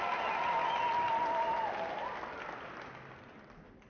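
Audience applauding in a large hall, with a long high-pitched cheer held over the clapping for the first two seconds. The applause then dies away over the last two seconds.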